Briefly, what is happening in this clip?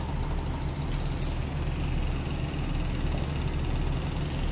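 A steady low hum with faint background noise, in a pause between phrases of speech.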